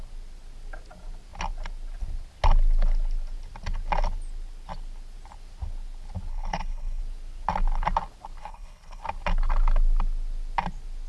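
Irregular clicks and knocks at a hanging wooden platform bird feeder, with a deep wind rumble on the microphone that swells in gusts; the loudest knock comes about two seconds in.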